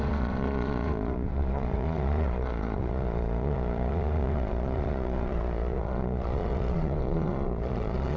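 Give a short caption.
Ford Mustang 5.0 GT's V8 running through a Borla ATAK cat-back exhaust while driving, its pitch rising and falling with throttle.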